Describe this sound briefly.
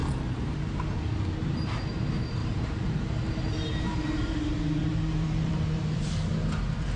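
Road traffic going past a roadside fuel stop: a steady engine rumble with a low hum that holds and shifts slowly in pitch, as vehicles drive by.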